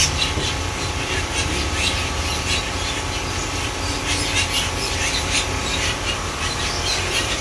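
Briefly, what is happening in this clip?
Small birds chirping, with many short high calls scattered throughout, over a steady low rumble.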